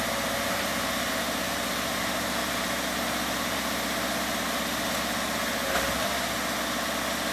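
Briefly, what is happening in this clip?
Backhoe loader's diesel engine running steadily at low revs, with a faint high whine above it that wavers slightly in pitch.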